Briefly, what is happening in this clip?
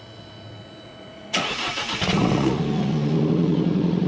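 Alfa Romeo 4C's 1.75-litre turbocharged four-cylinder cold-started, heard from behind at the exhaust.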